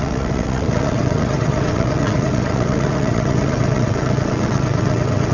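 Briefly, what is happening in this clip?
Small engine of a mini dumper running steadily at close range while its skip tips up.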